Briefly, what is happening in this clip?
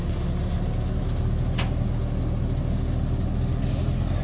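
Engine of a heavy truck loaded with logs, driving on a dirt track.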